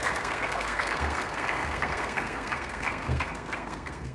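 Lecture-hall audience applauding at the close of a talk, a dense patter of many hands clapping that thins out and dies away near the end.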